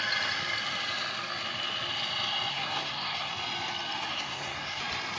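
Small electric RC warplane's motor and propeller running steadily, a high whine over a steady hiss, as the plane rolls along the runway on its takeoff run.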